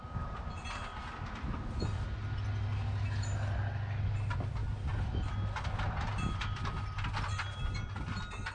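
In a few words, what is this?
machinery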